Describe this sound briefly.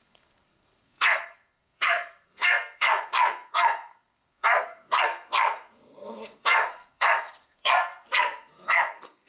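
West Highland White Terrier puppy play-barking in high, sharp yaps. A few single yaps come first.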